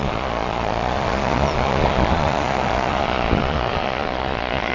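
Gulfstream G550 business jet's twin Rolls-Royce BR710 turbofans at take-off power during the take-off roll: a steady jet noise. A faint whine rises slowly in pitch near the end.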